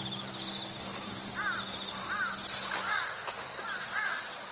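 Crows cawing repeatedly, about one harsh caw a second, over a steady high insect drone.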